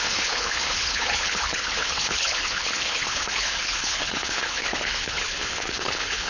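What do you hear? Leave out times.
Steady rain falling, with many separate drops striking close by.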